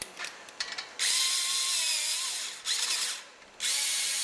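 Cordless drill with a socket extension spinning a brake caliper bolt loose: a few metal clicks as the socket seats, then two short runs of the motor, the first about a second in and the second near the end, with rattling clicks between them.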